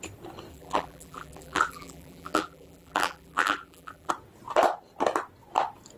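Baked clay discs (Punjab ki mitti) being bitten and chewed close to the microphone: sharp, dry crunches about one to two a second, with a fresh bite about three and a half seconds in.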